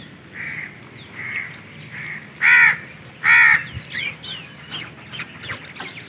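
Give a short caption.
Crows cawing.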